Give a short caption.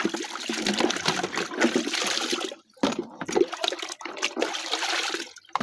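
Water sloshing and splashing in a plastic bucket as plastic dishes are washed by hand in soapy water.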